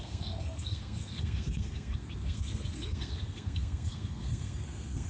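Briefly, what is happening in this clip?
Small birds chirping outdoors.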